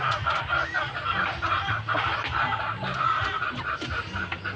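A small flock of Rhode Island Red and broiler chickens clucking and chattering continuously in short, rapid notes. There is a sharp click about two and a half seconds in.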